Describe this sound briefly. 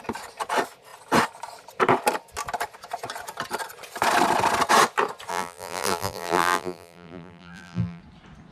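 Scattered clicks, scrapes and rubbing as a removed car heater core assembly is handled.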